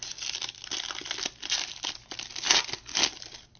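Foil wrapper of a Panini Prizm football card pack crinkling and tearing as it is peeled open by hand, with two louder crackles about two and a half seconds in.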